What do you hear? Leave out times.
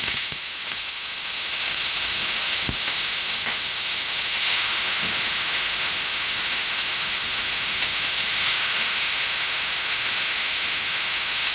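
Marinated chicken gizzards sizzling in hot oil in a frying pan as the pieces are laid in.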